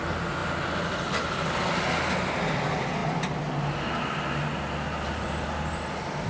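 A vehicle engine running steadily at low revs in street traffic, a low hum that fades near the end, with two short clicks.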